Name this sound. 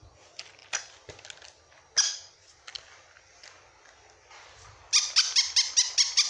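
toy dog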